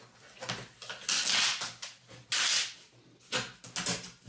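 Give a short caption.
Cardboard box and its packing being handled as a boxed PC case is opened.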